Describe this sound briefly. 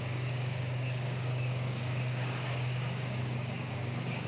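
Vibrating flour sieve (vibro sifter) running: its vibration motor and shaking stainless steel sieve deck make a steady low hum with an even buzzing noise over it.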